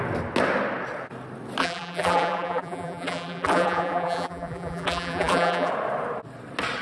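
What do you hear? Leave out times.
Skateboard on Thunder 148 Hollow Light trucks rolling on a concrete floor, with a long series of sharp knocks from tail pops, landings and the board hitting ramps and ledges, echoing in a large hall.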